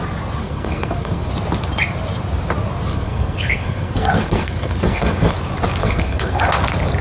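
A steady high insect drone with a few short bird chirps, over scattered light clicks and knocks from hand work on the brick roof, the sharpest knock near the end.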